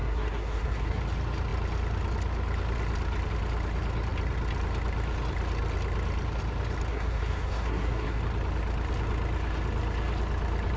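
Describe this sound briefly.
Massey Ferguson 250's 2.5-litre three-cylinder diesel engine running steadily under load, pulling a two-furrow mounted plough through the soil.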